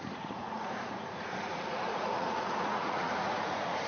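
A vehicle passing by: a steady rushing sound that swells slowly and eases off again.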